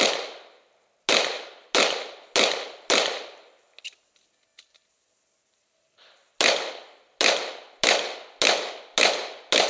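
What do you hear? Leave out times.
Handgun shots fired in three quick strings.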